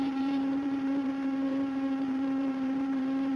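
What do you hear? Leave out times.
Electric motor and propeller of an RC motor glider, heard from on board.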